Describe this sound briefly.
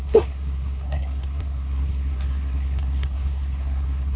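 A steady low rumble.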